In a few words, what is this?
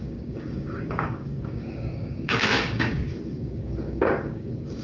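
plastic bag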